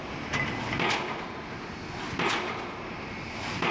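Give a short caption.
Diesel impact pile hammer driving a steel pile.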